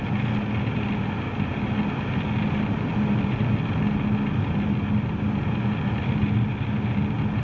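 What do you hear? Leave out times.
Steady road and engine noise heard inside a moving car's cabin, a constant low drone with tyre rumble.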